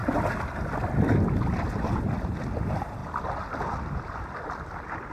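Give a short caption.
Water sloshing and splashing close by around a small wooden outrigger canoe in shallow water, with some wind on the microphone.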